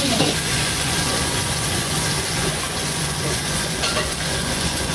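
Pomfret shallow-frying in hot oil on a pan, with a steady sizzle.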